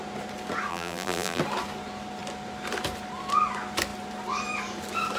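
Plastic rustling and clicks as a zipper freezer bag is pulled from its cardboard box, over a steady hum, with several short high chirps or whistle-like calls from an unseen source.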